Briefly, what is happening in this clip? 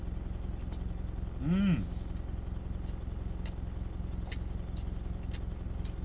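Truck engine idling steadily, heard inside the cab; it is left running to cool down after highway driving.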